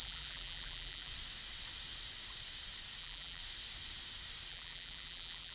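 Air hissing steadily out of a BMX tyre's valve as the tyre is let down.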